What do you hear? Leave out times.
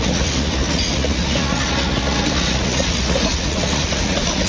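Humsafar Express passenger train running through a station without stopping, heard from an open coach doorway: a steady heavy rumble of wheels on rail with clickety-clack over the joints.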